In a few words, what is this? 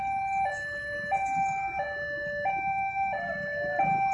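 crossing alarm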